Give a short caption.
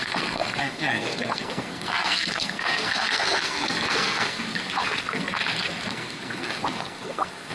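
Shallow pond water splashing and sloshing as people wade through it dragging a fine-mesh net.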